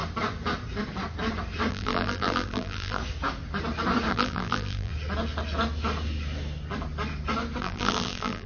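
Farm fowl calling: a dense run of short, repeated calls over a steady low hum.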